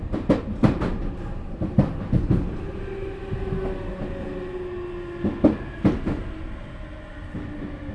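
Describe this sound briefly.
Tokyu 5000 series electric train heard from inside the car: wheels clatter over rail joints above a low running rumble.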